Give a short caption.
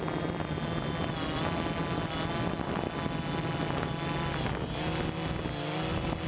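DJI Phantom quadcopter's motors and propellers buzzing steadily, heard close up from the camera on board, the pitch wavering as the drone flies.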